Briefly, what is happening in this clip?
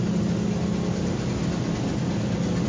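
Kidder 886 Centraflex central-impression flexographic printing press running with printed film feeding through it. It makes a steady mechanical drone with a strong low hum that does not change.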